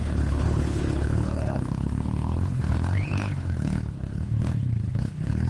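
A vehicle engine revving up and down while water rushes and splashes, with a few sharp knocks in the second half.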